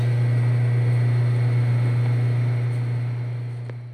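A steady low hum with a faint hiss over it, fading out near the end.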